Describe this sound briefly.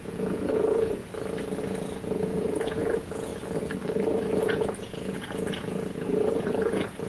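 Tabby cat eating wet food from a stainless steel bowl: wet chewing and lapping that come in uneven bursts.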